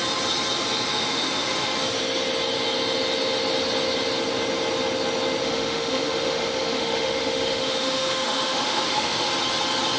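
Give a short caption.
Moore 450 CP jig grinder running: the high-speed grinding spindle gives a steady whine of several fixed tones over a hiss as its wheel grinds a bore at a very slow feed.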